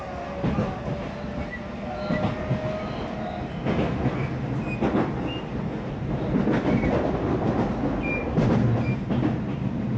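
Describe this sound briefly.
Odakyu 3000 series electric train heard from inside a motor car: the whine of its Mitsubishi IGBT-VVVF inverter and fully enclosed traction motors rises in pitch as it accelerates, over the rumble of wheels on rail.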